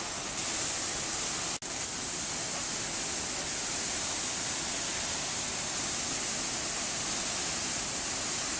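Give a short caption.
A flooded river rushing over a spillway drop and through churning rapids: a loud, steady rush of water.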